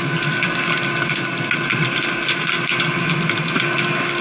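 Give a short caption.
Underwater ambience over a rocky seabed: a continuous, irregular crackle of sharp clicks, typical of snapping shrimp, over a faint steady hum.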